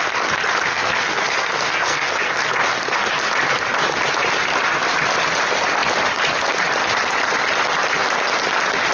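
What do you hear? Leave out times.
Audience applauding.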